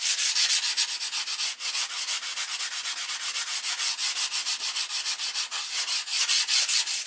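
Hand sanding a wooden model-airplane tail surface with 220-grit sandpaper. The rubbing comes in quick, even back-and-forth strokes, several a second, as a fine finishing pass on the shaped edge.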